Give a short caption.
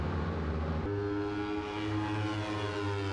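Racing motorcycle engines on the circuit.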